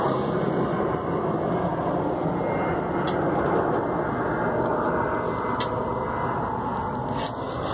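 A continuous rushing roar with no clear pitch, steady in level throughout, with a few faint ticks.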